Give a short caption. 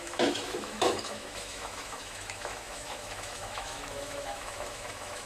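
Marinated chicken pieces deep-frying in a pan of hot oil, a steady fine crackling sizzle.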